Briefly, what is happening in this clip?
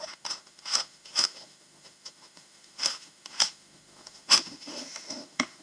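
Plastic toy parts and clear plastic packaging being handled.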